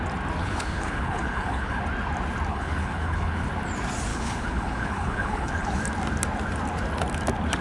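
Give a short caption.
Cats chewing raw meat, with scattered sharp clicks. Under it a siren wails, rising and falling in pitch.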